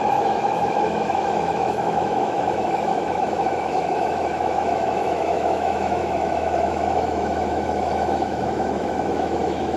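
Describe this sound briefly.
Kawasaki C151 metro train running with its PMSM traction motors, heard from inside the car.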